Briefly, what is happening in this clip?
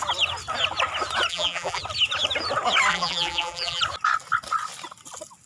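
A flock of chickens clucking and calling over one another.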